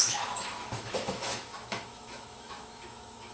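A dog crunching a piece of carrot, its training reward: two loud, crisp crunches in quick succession, then a few softer chews.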